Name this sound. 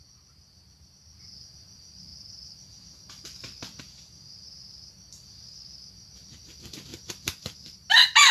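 junglefowl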